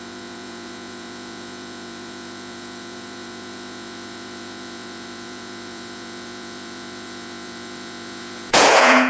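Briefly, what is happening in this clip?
Steady motor hum as a blue latex balloon is inflated.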